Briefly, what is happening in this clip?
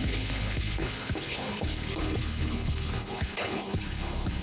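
Butter sizzling and foaming in a hot metal pan, a steady hiss broken by many sharp pops and crackles.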